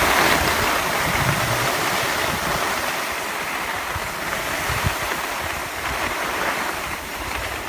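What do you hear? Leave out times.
Steady hiss of skis sliding over packed snow, swelling and easing as the skiers move, with wind on the microphone and a few soft low buffets.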